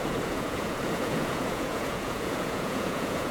Lanyang River, 員山鄉中華村 - Stream after Typhoon
Stream after Typhoon, Traffic Sound
Zoom H6 MS+ Rode NT4
Yilan County, Taiwan, 25 July 2014, 14:07